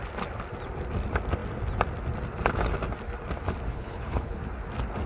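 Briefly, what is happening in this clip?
Footsteps crunching now and then on a thin layer of fresh snow, at an uneven pace, over a steady low rumble of wind on the microphone and road traffic.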